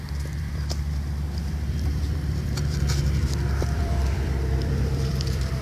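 Low rumble of a motor vehicle passing on a nearby road, building toward the middle and easing off near the end. Faint scattered clicks and crackles come from cardboard catching light from a lighter.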